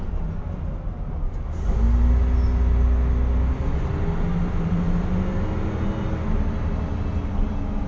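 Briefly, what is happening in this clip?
Diesel engine of a Mercedes-Benz O405 city bus heard from inside the passenger cabin as the bus drives. The engine note climbs and drops back several times as the automatic gearbox shifts.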